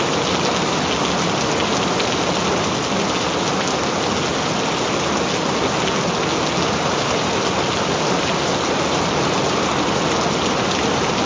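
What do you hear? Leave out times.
Steady rain falling: an even hiss of many drops, with no let-up and no distinct single hits.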